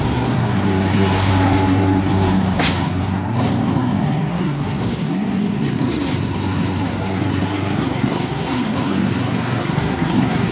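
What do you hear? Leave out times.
Gasoline walk-behind lawn mower's small engine running steadily while cutting grass, with slight dips in level and pitch as it works.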